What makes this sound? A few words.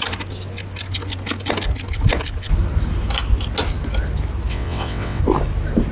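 ratchet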